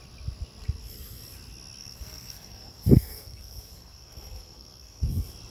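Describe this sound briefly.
Crickets calling in a steady high-pitched trill.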